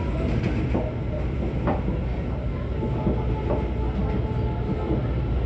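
Diesel VLT light-rail railcar running along the track, heard from inside the passenger car: a steady low rumble with irregular sharp clicks from the wheels.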